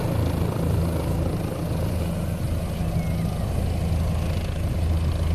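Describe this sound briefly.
Light helicopter lifting off and flying away: a loud, steady rotor and engine drone with a low hum, broken by irregular thumps and gusts.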